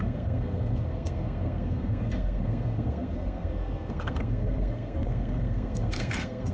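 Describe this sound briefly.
Light clicks and taps of a metal screwdriver against the plastic dome camera housing and circuit board as it is handled, a few at a time.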